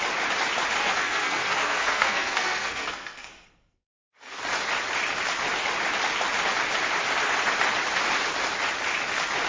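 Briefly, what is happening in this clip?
Applause: many people clapping in a dense, steady stream.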